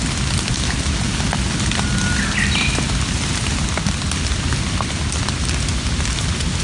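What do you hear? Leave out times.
Rain falling on dead leaves and foliage: a steady hiss broken by scattered sharp drip ticks.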